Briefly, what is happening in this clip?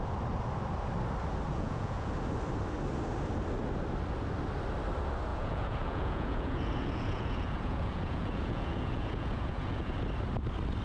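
Steady road noise of a car being driven at road speed: tyre rumble and engine from the moving car, with no breaks.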